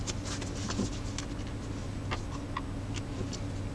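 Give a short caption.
Plastic pieces of a 3x3 speedcube clicking and scraping as the cube is taken apart by hand for lubing with silicone oil.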